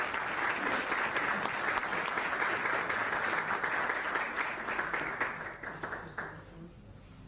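Audience applauding, a dense patter of many hands clapping that thins out and dies away about six and a half seconds in.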